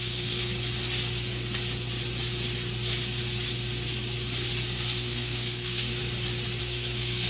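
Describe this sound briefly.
Sausage sizzling steadily in a frying pan.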